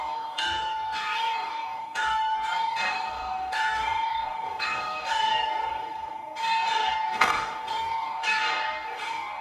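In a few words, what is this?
church bell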